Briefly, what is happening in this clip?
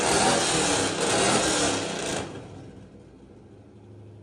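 1989 Pontiac Firebird Formula's V8, open through long-tube headers and an X-pipe with no mufflers or catalytic converters, revved up and down.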